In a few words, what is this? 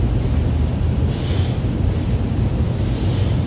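breathing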